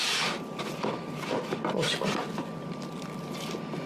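Hands pressing and pushing sourdough bread dough down in a plastic tub to crush the remaining flour lumps: a loud rasping rub of hand against dough and plastic at the start, then softer rubs, squishes and light clicks.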